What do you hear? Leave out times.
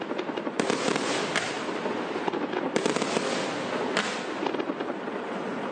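Evolution Fireworks Maverick 134-shot compound barrage firing continuously: shots launching and shells bursting in rapid, overlapping succession.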